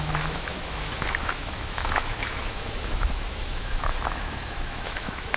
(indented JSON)
{
  "title": "ruin of german ammunition factory in Ludwikowice Klodzkie, Poland",
  "date": "2009-10-17 11:15:00",
  "description": "walking outside the bunkers",
  "latitude": "50.63",
  "longitude": "16.49",
  "altitude": "526",
  "timezone": "Europe/Berlin"
}